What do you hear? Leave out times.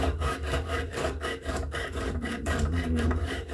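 A hard sharpening stone rubbed in quick, steady strokes along the bevel of a steel scraper blade clamped in a wood-jawed vise, honing it to a finer edge after filing.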